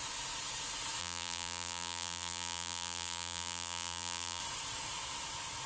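Steady rush of air past a glider's cockpit in flight, an even, loud hiss.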